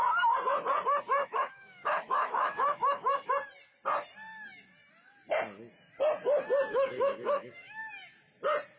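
A dog barking and yipping in quick runs of high-pitched calls, about five a second, with single barks between the runs.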